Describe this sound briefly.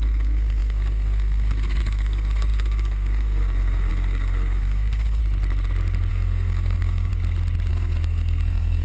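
Suzuki Burgman 650 parallel-twin scooter being ridden, a heavy steady low rumble with the engine note underneath.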